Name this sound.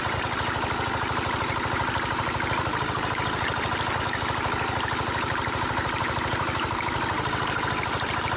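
small motor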